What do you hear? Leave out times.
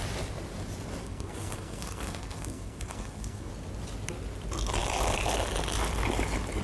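Gloved hands rustling faintly as they pick sugar-coated fried twisted doughnuts (kkwabaegi) off a pile.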